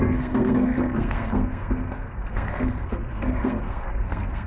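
Silicone spatula stirring thick, wet semolina halwa in an aluminium pan, making repeated soft squelching and scraping strokes, a few a second and thinning towards the end.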